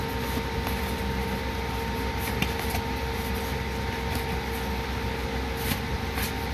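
Foil Magic: The Gathering cards being slid and flicked through by hand: a few short, crisp swishes of card against card, one about two and a half seconds in and several close together near the end, over a steady hum.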